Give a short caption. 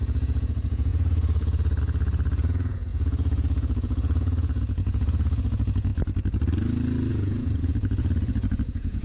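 Kawasaki KLE500 parallel-twin engine working hard at low revs under load while the trail bike climbs a wet rock slope, the revs rising and falling.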